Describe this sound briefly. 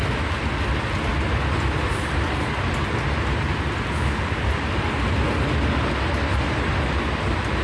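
Steady outdoor city ambience: a constant low rumble with a fainter hiss above it and a few faint ticks.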